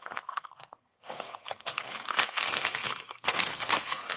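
Clear plastic Ziploc bag crinkling as it is handled, a dense crackling rustle that stops briefly about a second in and then goes on.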